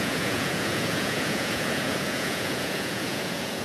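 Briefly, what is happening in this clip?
Rough sea surf: a steady wash of breaking waves, with no distinct individual breakers.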